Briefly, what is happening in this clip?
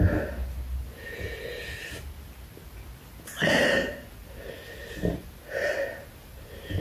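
A man's heavy breathing through the burn of hot chili peppers.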